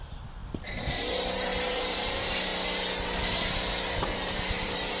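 MJJC foam cannon on an electric pressure washer (Sun Joe SPX3000) spraying snow foam: the hiss of the spray starts about a second in, and the pressure washer's motor and pump come on at once with a steady tone under it.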